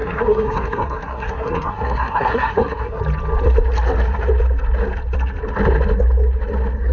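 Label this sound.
paddleboard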